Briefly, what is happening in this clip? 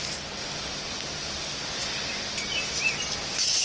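Soft hiss and rustle of sinew being drawn through the punched holes of a leather pouch during hand stitching.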